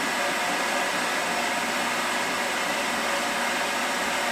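Handheld hair dryer running steadily on its warm setting, a constant rush of air with a motor whine, blowing onto a folded EVA plastic goose decoy to warm and soften the plastic so it expands back into shape.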